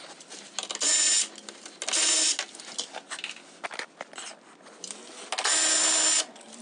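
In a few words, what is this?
power tool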